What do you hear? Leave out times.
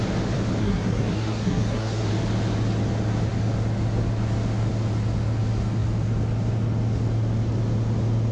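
Outboard motor running steadily at speed, driving a Lund fishing boat across choppy lake water, with the hull hissing and slapping through the waves and wind buffeting the microphone.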